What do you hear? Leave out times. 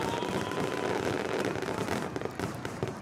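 Fireworks barrage.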